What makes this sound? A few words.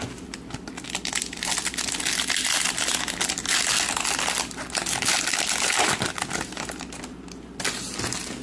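foil wrapper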